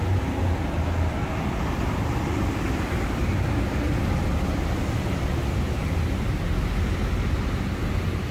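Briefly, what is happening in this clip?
Busy city traffic on wet streets: a steady noise of engines and tyres on the wet road.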